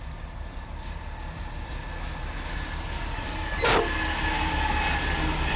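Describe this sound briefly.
USG DL535E narrow-gauge diesel locomotive approaching and passing, its engine rumble growing steadily louder as it nears, hauling loaded gypsum hopper cars.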